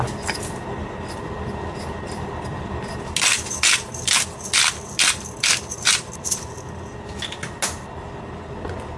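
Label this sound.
knife chopping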